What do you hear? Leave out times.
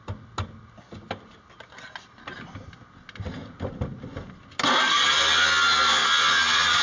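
Battery-powered DeWalt circular saw: taps and knocks as the saw is set on the board.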